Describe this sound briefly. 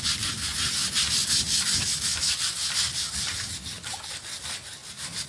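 Fast, steady scraping strokes kept up almost without pause.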